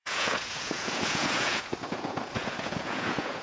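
A snowboard scraping loudly across packed snow, the hiss cutting off suddenly about one and a half seconds in as the board leaves the snow, followed by irregular crackling clicks.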